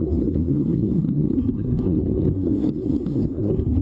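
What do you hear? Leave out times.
Steady, muffled underwater noise, a low rumbling wash picked up through an underwater camera's housing on a scuba dive, with a few sharp clicks scattered through it.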